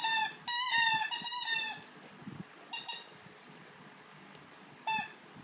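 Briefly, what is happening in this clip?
A dog's squeaky toy being bitten and squeezed.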